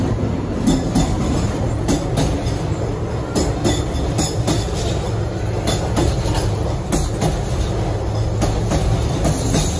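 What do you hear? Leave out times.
Container wagons of a freight train rolling past, a steady rumble with the wheels clicking and clattering on the rails.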